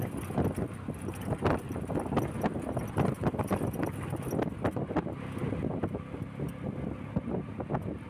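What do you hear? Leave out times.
Wind buffeting the microphone over the running noise of a moving road vehicle, a rough, uneven rumble throughout.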